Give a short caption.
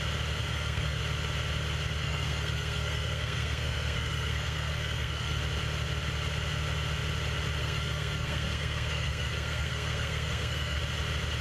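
Piston engine of a small aircraft running steadily in cruise, heard from on board, with a constant drone and no change in pitch.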